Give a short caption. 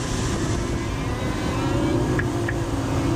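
Twin 250 hp outboard motors running under way at speed, a steady drone mixed with wind and water rushing past the hull.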